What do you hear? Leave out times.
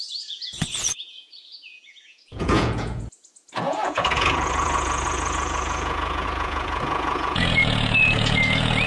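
Small tractor engine starting: a run of rapid loud pulses, a short lull.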